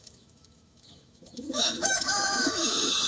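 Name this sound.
pigeon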